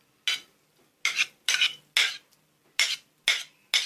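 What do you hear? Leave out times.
Metal spoon clinking against a plate and a large metal cooking pot as cooked chicken pieces are spooned onto a layer of rice.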